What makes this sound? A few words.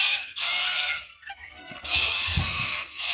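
bird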